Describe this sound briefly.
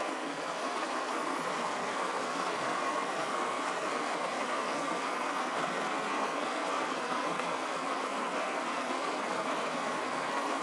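Mountain stream rushing and splashing over rocks.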